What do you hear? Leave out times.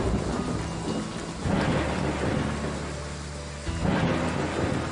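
Thunderstorm.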